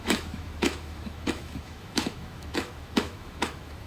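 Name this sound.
ice crunching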